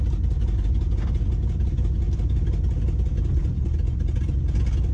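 Plow pickup truck's engine idling steadily, heard from inside the cab.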